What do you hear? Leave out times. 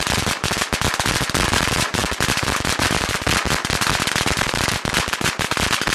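A long roll of 8,000 firecrackers (Dominator USA T736) going off in an unbroken stream of rapid bangs at a steady, high loudness.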